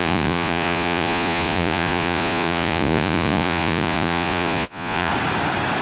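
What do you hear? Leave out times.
Waterfall in heavy flow after typhoon rain: a steady, loud rush of falling water.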